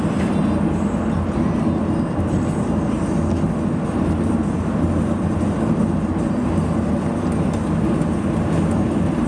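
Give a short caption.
Steady road noise of a car at expressway speed, heard inside the cabin: a constant low drone of tyres and engine.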